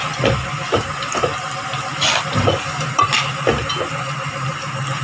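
Steel spoon stirring soya chaap in thick gravy in a metal pot, with irregular clinks of the spoon against the pot, roughly every half second. A low steady hum runs underneath.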